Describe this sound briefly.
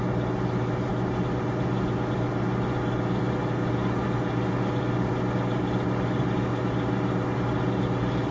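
A steady, low mechanical drone like an engine idling, unchanging throughout.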